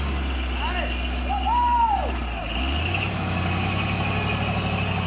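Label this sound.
truck engine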